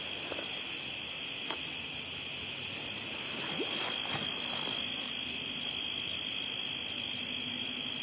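Night insect chorus, crickets trilling steadily at a high pitch in several layers. A faint low drawn-out call sits beneath from about halfway through.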